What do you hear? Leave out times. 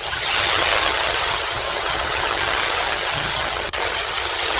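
Ocean surf breaking and washing in over a rocky shore.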